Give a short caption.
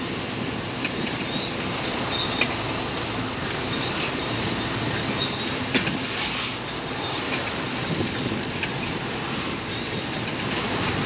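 Steady engine and road noise inside the cab of a large vehicle driving along a highway, with light rattles and ticks from the body.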